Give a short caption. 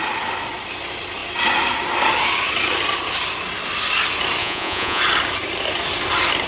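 Belt-driven metal-spinning lathe running as a metal bowl blank spins. Long hand-held spinning bars pressed against the metal make a rasping scrape that swells louder several times.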